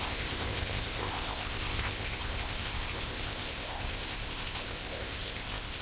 Perugia, Italia - fountain in piazza italia